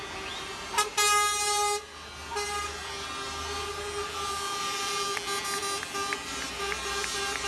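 Lorries in a truck convoy passing slowly with diesel engines rumbling and horns sounding almost continuously; a loud, bright air-horn blast comes about half a second in and lasts about a second.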